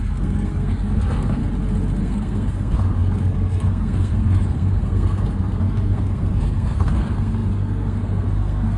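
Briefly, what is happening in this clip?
Diesel engine of a single bus heard from inside the passenger cabin as it drives along, a steady hum.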